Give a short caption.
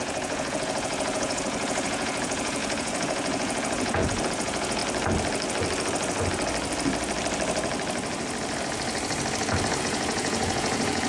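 Cyldon 13-2 toy steam engine with a semi-rotative valve running steadily on live steam, a continuous fast mechanical running sound, now running smoothly.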